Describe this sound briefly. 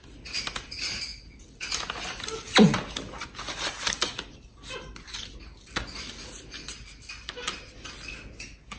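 A marker scratching and scribbling across loose sheets of paper as a capuchin monkey draws, with paper rustling and small clicks against a hard tabletop.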